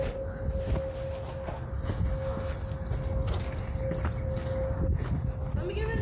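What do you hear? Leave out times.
Footsteps and the rustle and knocks of a phone carried against fleece clothing, with a faint steady tone through most of it and short high child's calls.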